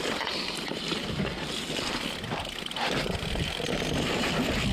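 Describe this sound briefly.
Mountain bike riding down a dirt forest trail: tyres rolling over dirt and roots with a steady rushing noise, broken by frequent knocks and rattles from the bike over the bumps.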